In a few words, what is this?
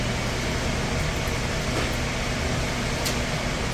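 machine hum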